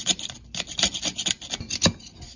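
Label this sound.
paint scraper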